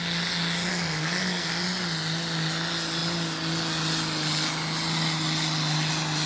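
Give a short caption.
Turbocharged diesel engines of pulling tractors held at high, steady revs under full load as they drag the weight sled.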